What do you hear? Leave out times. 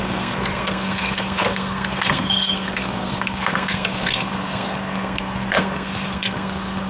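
Sewer inspection camera being pushed down a drain line: irregular sharp clicks and taps as its push cable is fed out, over a steady electrical hum.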